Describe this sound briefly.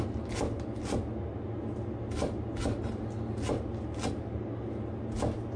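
Chinese cleaver finely chopping green chives on a cutting board.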